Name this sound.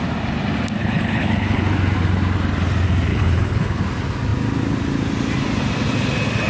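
vehicle engine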